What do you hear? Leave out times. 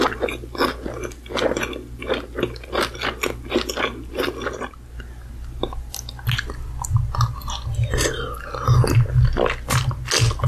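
Close-miked chewing and mouth smacking as king crab meat dipped in thick creamy sauce is eaten, in dense, irregular clicks throughout. A steady low hum runs underneath.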